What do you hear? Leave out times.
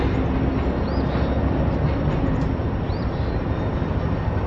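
Freight cars rolling slowly along the rails as a train is shoved back.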